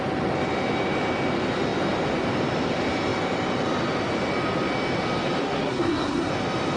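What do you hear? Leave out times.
Jet airliner engines running steadily.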